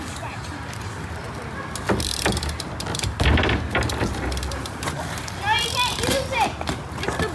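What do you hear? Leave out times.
BMX bike ridden on an asphalt driveway, with tyre noise and several sharp knocks as the wheels come down on the ground and on a plywood kicker ramp.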